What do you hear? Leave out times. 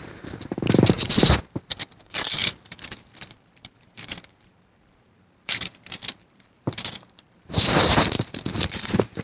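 Intermittent handling noise: short bursts of rustling and light clacking of plastic baby toy keys on their ring as they are moved about, with quiet gaps between.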